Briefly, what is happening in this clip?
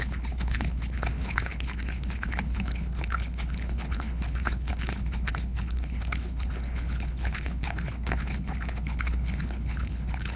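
Young boxer dog licking peanut butter off a paper plate: a steady run of wet licks and mouth smacks.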